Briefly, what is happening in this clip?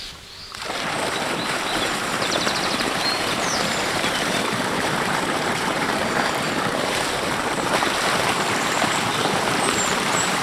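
Small birds chirping over a light outdoor rumble.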